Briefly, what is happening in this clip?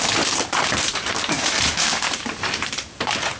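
Plastic vacuum storage bags full of clothes and loose clothing being handled and shifted around in a closet: irregular rustling and crinkling of plastic, broken by short knocks and clacks.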